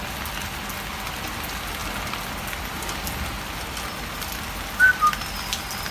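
Steady rain falling and pattering on rooftops and railings. A little past the middle come two short high chirps, the second lower than the first.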